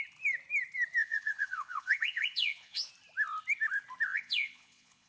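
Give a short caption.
Juvenile white-rumped shama (murai batu trotol) giving its rattling 'kretekan' calls: fast runs of short chirps, many sliding downward in pitch, one after another.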